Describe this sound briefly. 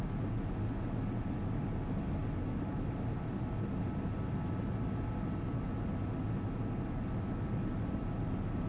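Steady cabin noise of an Airbus A330-200 airliner on its landing approach, heard from a seat by the wing: its Rolls-Royce Trent 700 turbofan engines running and the rush of air over the fuselage, with a faint steady whine above the low noise.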